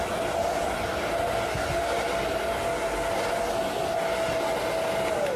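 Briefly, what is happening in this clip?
Handheld hair dryer blowing air to dry a wet screen-printing pallet, running steadily with a constant whine over the rush of air.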